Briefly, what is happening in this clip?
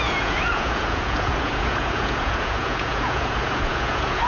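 Fast-flowing creek running steadily over rocks and gravel.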